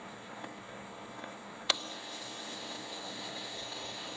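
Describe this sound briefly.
A camcorder's zoom motor, driving the lens in.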